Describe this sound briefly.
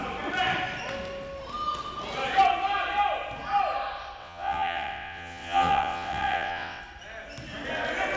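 Basketball dribbling and bouncing on a gym floor during a youth game, mixed with shouting voices, all echoing in the large hall.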